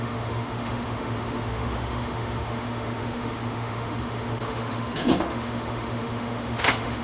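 Steady electrical hum with two sharp clinks about four and a half and six and a half seconds in, the first with a brief metallic ring, from tools handled on a workbench.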